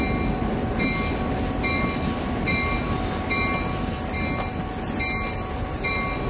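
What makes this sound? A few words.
diesel locomotive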